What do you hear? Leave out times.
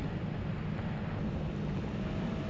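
Side-by-side off-road vehicle's engine running steadily under way on a gravel road, its note rising and falling a little with the throttle, over constant wind and tyre-on-gravel noise.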